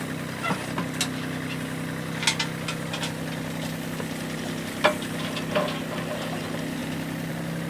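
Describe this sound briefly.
Yuchai YC15-7 mini excavator's diesel engine running at a steady speed while it digs, with short sharp knocks and clunks scattered through as the bucket and arm work a dirt pile.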